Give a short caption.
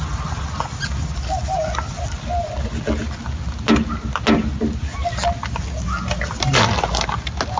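A hand-held non-scratch scouring pad scrubbing window glass, in short irregular rubbing strokes that loosen the dirt.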